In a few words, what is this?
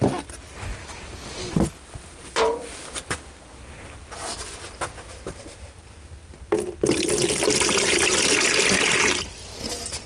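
pouring water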